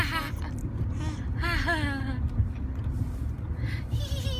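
A baby's short, high-pitched vocal sounds, twice, each rising and falling in pitch, with a fainter one near the end, over the steady low rumble of a car on the move.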